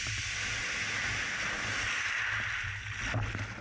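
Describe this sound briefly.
Ocean waves surging up a black pebble beach and drawing back.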